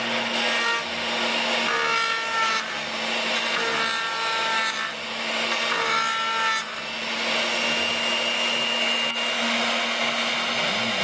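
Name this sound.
CNC router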